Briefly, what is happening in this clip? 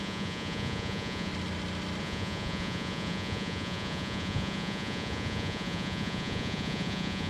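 Datsun 280Z's freshly rebuilt L28 straight-six running steadily at a fast idle of around 2,000 rpm during engine break-in, held high so oil reaches the new bearings and mating surfaces. Its pitch shifts slightly a few times as the throttle is adjusted.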